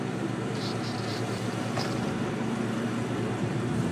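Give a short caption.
Riding lawn mower's engine running steadily as the mower travels across a field.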